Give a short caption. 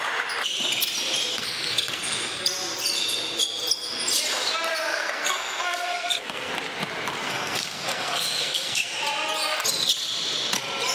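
Basketball game sound in a gym: a ball bouncing on the hardwood floor among many short thuds, over indistinct shouting and chatter from players, all echoing in the large hall.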